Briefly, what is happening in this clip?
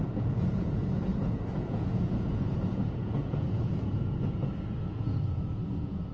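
Commuter electric trains passing on the line, wheels clattering over the rails over a loud, steady rumble.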